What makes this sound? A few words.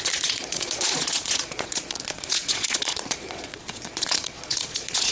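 foil wrapper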